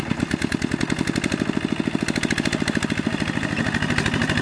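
Single-cylinder diesel engine of a two-wheel walking tractor (power tiller) running hard with a rapid, even chugging, under load as it hauls a trailer of rice sacks up a muddy slope. The beat quickens slightly about two seconds in.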